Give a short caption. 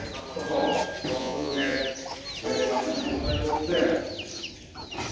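Chickens clucking, with many short, high peeps that fall in pitch, repeated through most of the stretch.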